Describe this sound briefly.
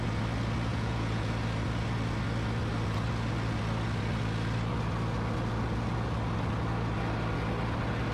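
Ford 1710 tractor's three-cylinder diesel engine running steadily as it drives along mowing grass.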